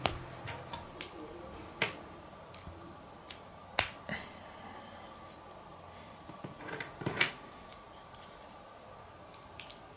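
K'nex plastic connectors and rods clicking as they are snapped together by hand. A few scattered sharp clicks, the loudest about four seconds in, with a small cluster of clicks near seven seconds.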